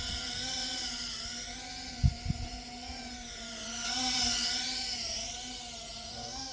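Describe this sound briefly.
GEPRC Phantom FPV quadcopter's brushless motors and propellers whining in flight.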